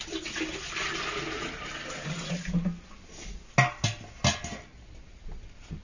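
Water poured in a steady stream for about two and a half seconds, then two sharp metal clanks about three and a half seconds in as stacked steel bowls are handled.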